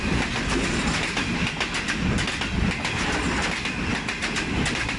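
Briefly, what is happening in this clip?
Express train coaches passing at speed close by on the adjacent track.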